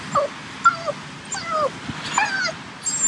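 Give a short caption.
Cavalier King Charles Spaniel whining.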